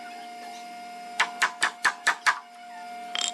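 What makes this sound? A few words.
chisel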